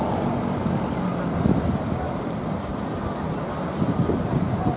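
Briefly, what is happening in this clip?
Diesel coach bus engine running as the bus creeps forward into the terminal bay.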